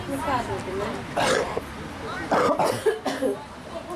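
Voices of people close to the microphone, with two loud, rough throat sounds, one about one and a half seconds in and a longer one about a second later, ending with a sharp click.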